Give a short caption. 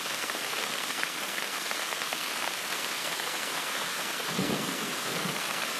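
Heavy rain pelting a tent, a dense steady hiss, with a few short louder rumbles of thunder.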